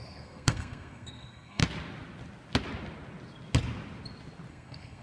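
Basketball dribbled slowly on a hardwood gym floor: four bounces about a second apart, each echoing briefly in the hall.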